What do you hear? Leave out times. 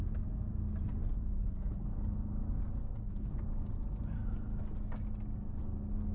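2017 Ford Raptor's twin-turbo V6 pulling steadily over a muddy off-road track, heard from inside the cab.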